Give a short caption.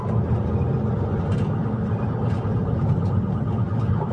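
Police cruiser's engine and tyre noise at speed, a steady low rumble heard from inside the car.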